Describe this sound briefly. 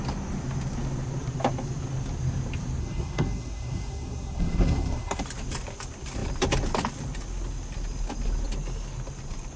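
Inside a 2010 Honda Ridgeline's cabin: a low vehicle rumble and a few sharp clunks.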